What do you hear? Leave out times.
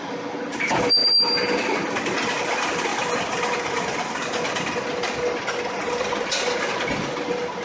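Concrete block production line machinery running: a steady mechanical hum under repeated clanks and knocks as production boards are handled.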